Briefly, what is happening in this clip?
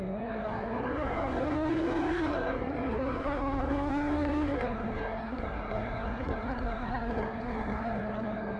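Steady chirring of insects.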